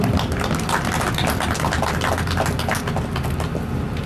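A small crowd applauding with light, scattered hand claps that thin out near the end.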